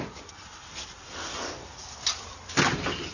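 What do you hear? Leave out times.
Three sharp knocks and clatters of junk, long wooden poles among it, being thrown onto a trailer.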